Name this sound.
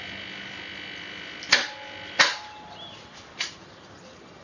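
transformer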